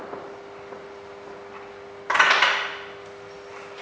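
A felt-tip marker scratching briefly on flipchart paper, then a louder, brief scraping rustle a little over two seconds in, over a steady faint hum.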